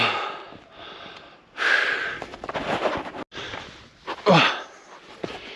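A hiker breathing hard: a falling voiced sigh at the start, breathy exhales through the middle, and another falling sigh about four and a half seconds in.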